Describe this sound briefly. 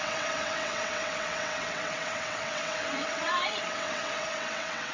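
Upright vacuum cleaner running steadily, drawing air through its extension wand and nozzle attachment, with a constant motor whine over the rush of suction.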